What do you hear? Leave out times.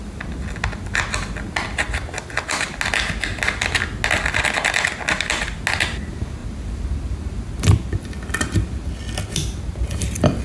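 Hands squishing and kneading clear slime mixed with glitter and crushed eyeshadow in a glass dish, giving irregular wet clicks, crackles and pops.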